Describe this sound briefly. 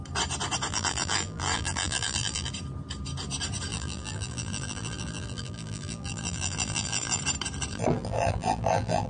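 Rust being rasped and scraped off an old steel cleaver blade: a fast, continuous scratching of metal on metal.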